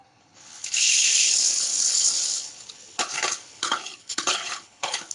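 Dry vermicelli tipped into a hot metal kadai with a little ghee, giving a loud hiss for about two seconds. Then a spatula clicks and scrapes against the pan in quick strokes as the vermicelli is stirred to roast.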